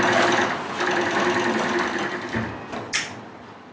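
A steady mechanical whirring hum that fades out, with one sharp click about three seconds in.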